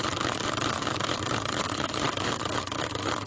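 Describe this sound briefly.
Small caster-style prize wheel spinning freely on its metal bracket, giving a steady whirring from its axle.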